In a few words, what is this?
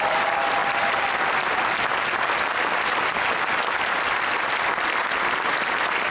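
audience applause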